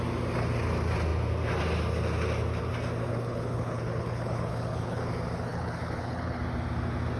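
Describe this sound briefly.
An engine running steadily with a low, even hum, under a rushing noise that swells briefly a few times.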